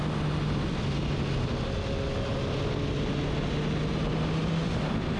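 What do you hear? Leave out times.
Motorcycle engine accelerating through the gears.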